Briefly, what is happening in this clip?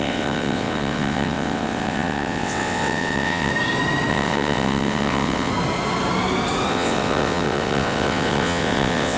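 Southeastern class 395 high-speed electric train pulling away from the platform.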